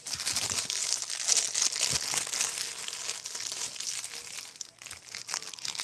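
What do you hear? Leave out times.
Crinkling and rustling of a foil Pop-Tart wrapper being handled, irregular and crackly throughout.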